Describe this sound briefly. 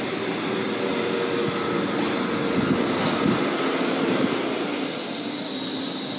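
Outdoor street ambience with a steady high-pitched hiss throughout.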